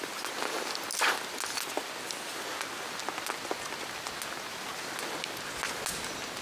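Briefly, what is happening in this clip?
Small campfire of split sticks crackling, with irregular sharp pops and snaps over a faint steady hiss.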